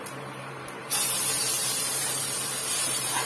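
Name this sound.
frying food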